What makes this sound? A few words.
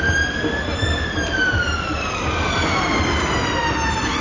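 siren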